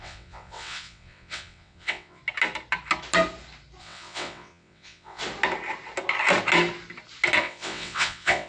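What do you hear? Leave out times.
Chickens clucking on and off, in several irregular bouts.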